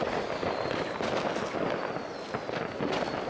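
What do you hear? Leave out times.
Many New Year's fireworks going off at once: a dense, continuous crackle of bangs, with a few high whistles gliding down in pitch.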